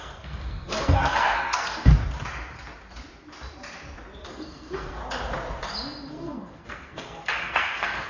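Table tennis ball clicking off paddles and table in a rally, with a couple of heavier thumps about a half and one and a half seconds in. Voices talk in the hall around the play.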